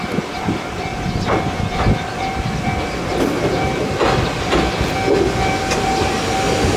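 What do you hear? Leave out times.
Ichibata Electric Railway 7000-series and 2100-series electric trains pulling into a station together: wheels clacking over rail joints again and again, a motor whine falling in pitch as a train slows.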